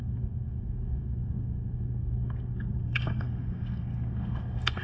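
A person chewing and biting food, with a few small clicks and crunches about three seconds in and near the end, over a steady low hum.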